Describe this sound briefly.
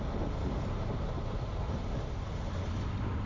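Steady rush of wind on the microphone with tyre and road noise from a road bicycle riding along at speed.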